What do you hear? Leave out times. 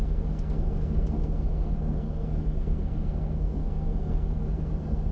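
Engine of a heavy land-clearing machine running steadily, its pitch shifting slightly now and then.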